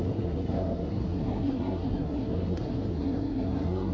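Sport motorcycle engines idling steadily at a standstill, the nearest engine's even idle loudest, with no revving.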